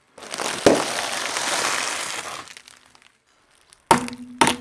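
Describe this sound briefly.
A car tyre rolling slowly over small brittle and soft objects and crushing them: about five short bursts of crunching and crackling, each with sharp cracks and pops, separated by dead silence. The objects include a block of candy-coated chocolates, gel water beads and plastic toys.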